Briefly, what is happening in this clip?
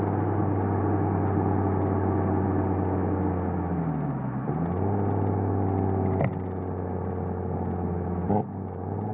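Stage 1 tuned Ford Focus RS exhaust under hard acceleration.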